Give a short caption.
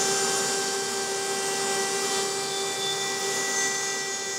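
Router in a router table running at speed, a quiet, steady high whine with many overtones, as a bearing-guided pattern bit flush-trims 3/4-inch MDF to a 1/8-inch plywood template.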